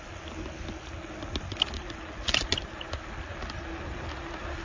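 Wind buffeting the microphone and tyre rumble on asphalt from a Jetson Bolt Pro e-bike riding down the street, with a faint steady hum under it. A few sharp clicks or rattles sound about two and a half seconds in.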